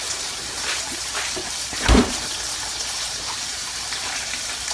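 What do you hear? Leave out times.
Pork chops and peppers sizzling steadily as they fry in oil in a skillet.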